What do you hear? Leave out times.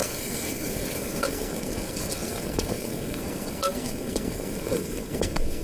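Diced carrot, celery and onion sizzling in an aluminium billy pot, stirred with a wooden spoon that scrapes and knocks against the pot in scattered sharp clicks over a steady sizzle.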